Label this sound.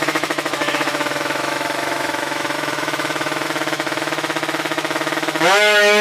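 motorcycle engine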